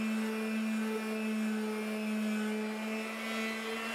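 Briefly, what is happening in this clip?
Palm sander spinning up with a rising whine.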